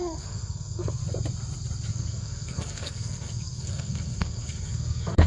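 Night insects, crickets, chirring in a steady high drone, with faint scattered taps. About five seconds in, a louder low steady hum starts abruptly.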